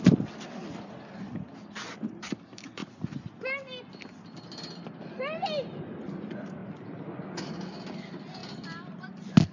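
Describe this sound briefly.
Children's voices calling out in short, scattered cries over a low background murmur. Sharp knocks and rubbing come from a handheld phone microphone being jostled.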